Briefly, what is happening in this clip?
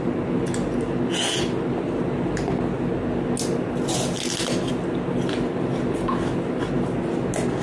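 Close-up chewing and crunching of crisp raw green apple.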